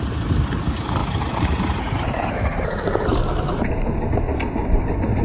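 Mahindra Scorpio SUV's engine running as the vehicle rolls slowly on a dirt track, a steady low rumble.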